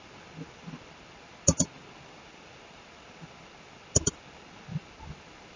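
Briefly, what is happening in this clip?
Computer mouse clicking over near silence.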